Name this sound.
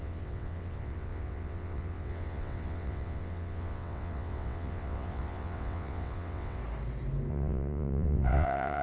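bus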